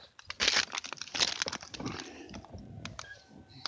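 Rustling and scraping against the phone's microphone, with scattered sharp clicks and knocks, as the handheld phone is moved about and rubs against clothing. Busiest in the first half, thinning to a few faint ticks near the end.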